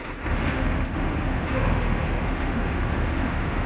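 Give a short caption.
Komatsu PC130 hydraulic excavator running, its diesel engine working under load as it moves its tracks and boom at the trailer's edge.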